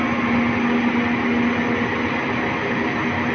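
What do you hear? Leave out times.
Truck-mounted mobile crane's diesel engine running steadily with a low hum.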